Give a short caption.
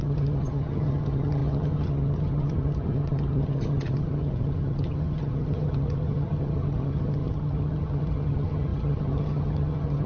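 Fiat Multipla's engine and tyre noise heard inside the cabin while driving on a wet road.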